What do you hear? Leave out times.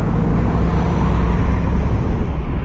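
Wind rushing over the microphone and the low road and tyre noise of a car driving at city speed.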